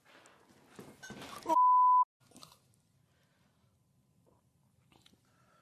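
A man falling: a scuffle and clatter build up about a second in, with a brief cry. Then a loud, steady half-second beep, a censor bleep, cuts over his word. After that there is only a faint room hum and a couple of small clicks.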